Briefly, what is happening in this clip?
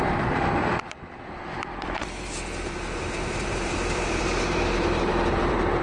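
Two Trane XL13i air-conditioner condensing units running.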